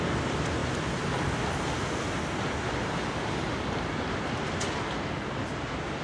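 Heritage passenger carriages rolling past over a concrete viaduct: a steady rumble and rush of wheels on rails, fading slightly.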